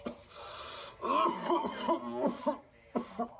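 A long breathy hiss of a man taking a hit from a disposable vape, then throat clearing and coughing.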